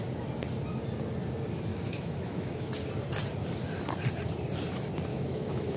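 Insects chirring steadily in a thin, high tone over quiet outdoor ambience, with a single faint click about four seconds in.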